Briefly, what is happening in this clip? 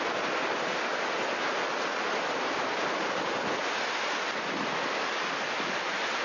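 Sea waves washing and breaking on a rocky shore, with wind on the microphone.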